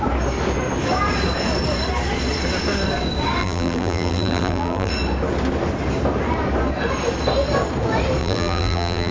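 Trolley car running on rails, heard from inside the car: a steady deep rumble of wheels and motors, with thin high-pitched wheel squeal coming and going as it rounds a curve.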